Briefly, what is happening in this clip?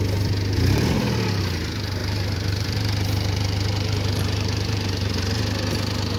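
BAW Fenix dump truck's engine idling steadily.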